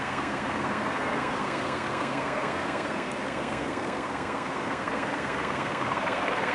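Helibras AS350 B3 Esquilo helicopter hover-taxiing low: a steady rotor and turbine sound that grows louder near the end.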